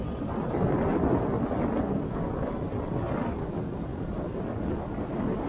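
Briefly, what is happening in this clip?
Wind buffeting the microphone of a camera riding along a street, with road rumble, a continuous low rumble.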